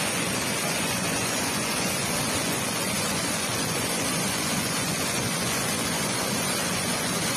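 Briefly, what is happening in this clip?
Waterfall crashing onto boulders in its plunge pool, heard close up: a loud, steady rush of water.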